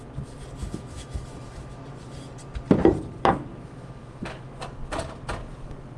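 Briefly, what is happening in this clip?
Bakery prep handling sounds: scattered knocks, taps and rubbing as gloved hands work bread dough against wooden proofing trays, metal loaf tins and a rolling pin. A few sharper knocks stand out, over a steady machine hum.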